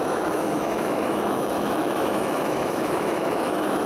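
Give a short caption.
Butane kitchen torch burning with a steady, unbroken hiss of gas and flame.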